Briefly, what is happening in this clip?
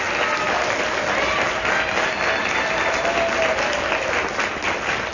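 Audience applauding steadily.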